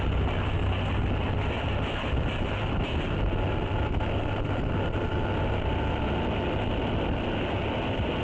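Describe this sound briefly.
Passenger train running at speed, heard from inside the carriage by an open window: a loud, steady rumble of wheels on rails mixed with rushing air, with no pauses or sudden events.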